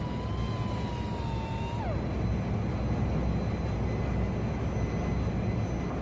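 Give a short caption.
Handheld power grinder cleaning a ship main engine's steel exhaust valve, with a loud steady grinding hiss and a high motor whine.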